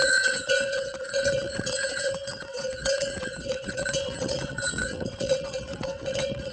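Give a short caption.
Bells on the harness of a string of pack horses, ringing and jingling continuously as the horses walk.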